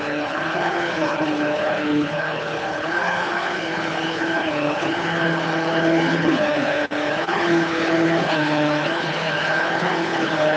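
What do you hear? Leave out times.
Cordless stick vacuum cleaner running, its motor hum shifting up and down in pitch as the head is pushed back and forth over a rug.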